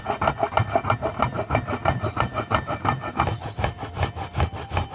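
Fresh coconut flesh rasped back and forth on a metal hand grater in a wooden frame, in quick, even scraping strokes, about five or six a second, with the shreds falling into a steel bowl.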